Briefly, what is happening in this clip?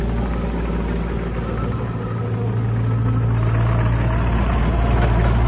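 JCB 8030 ZTS mini excavator's diesel engine running under hydraulic load as the arm and bucket work.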